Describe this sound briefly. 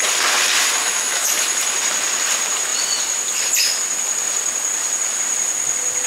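Forest ambience: a steady high-pitched insect drone, with scattered short high chirps and a few brief rustles.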